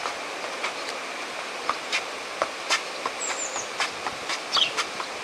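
A football being juggled with the feet: irregular light taps of the ball on the foot, about one or two a second. A bird gives a short falling chirp twice, near the middle and near the end, over steady outdoor background noise.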